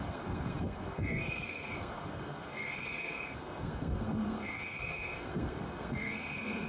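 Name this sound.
whistle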